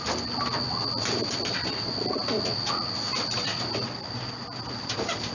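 A racing pigeon held down in a bucket of medicated, soapy water for a force bath, with water sloshing and a few sharp splashes and knocks, the loudest two about a second in. Pigeons coo in the loft, and a steady high-pitched whine runs underneath.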